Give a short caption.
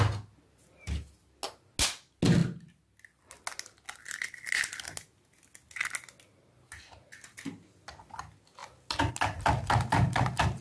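Wire whisk beating eggs with oil and sugar in a plastic bowl, a rapid run of clicks as the wires strike the bowl.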